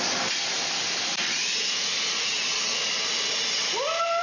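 CNC plasma torch cutting a steel pipe turning on a rotary axis: a loud, steady hiss of the plasma arc and air, with a whistling tone that rises and then holds about four seconds in.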